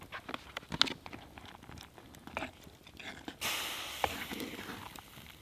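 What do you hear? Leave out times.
Campfire cooking at a cast-iron Dutch oven.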